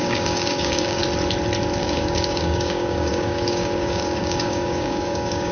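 Spring rolls deep-frying in hot oil: a steady sizzle with fine crackling, over a faint steady hum.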